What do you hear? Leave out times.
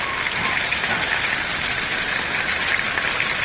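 Enoki mushrooms being washed by hand in a bowl of water: a steady wet rubbing and squelching as the clump is pulled apart and squeezed, with small splashes.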